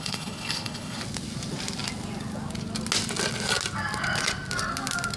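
Metal tongs clicking and scraping against a wire grill rack over a charcoal stove as salt-crusted grilled fish is lifted off, with one sharp clack about two and a half seconds in. A rooster crows faintly in the second half.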